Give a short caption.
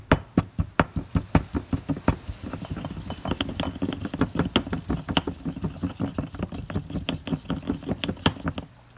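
Stone pestle pounding garlic cloves with salt in a stone mortar.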